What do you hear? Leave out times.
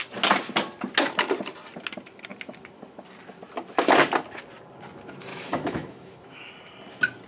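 Electric drill boring through the wooden end board of a workbench: a short burst.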